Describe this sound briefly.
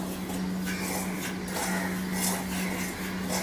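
Steel spoon scraping and clinking against a kadhai as semolina is stirred while it dry-roasts, in quick irregular strokes over a steady low hum.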